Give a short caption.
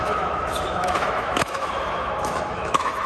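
Irregular sharp pops of pickleball paddles striking plastic balls and balls bouncing on the courts, over a steady murmur of voices in a large hall.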